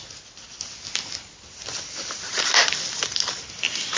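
Hands working at a DVD box set's packaging to get it open: faint rustling and small clicks, with one sharp snap a little past halfway through.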